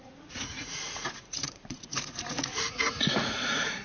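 Rummaging through a box of ammunition: a rapid patter of light clicks and rustling as cartridges and cartridge boxes are handled, starting about half a second in.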